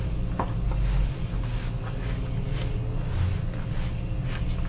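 Hand mixing a wet bread dough in a plastic bowl: soft, irregular squishing and a few light taps, over a steady low hum.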